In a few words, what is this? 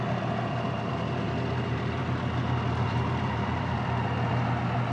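diesel engine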